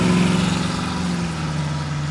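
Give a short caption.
1955 Chevrolet Bel Air with a fuel-injected LS V8 and Flowmaster dual exhaust driving past.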